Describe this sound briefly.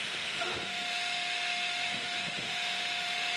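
Swing blade sawmill's saw spinning up.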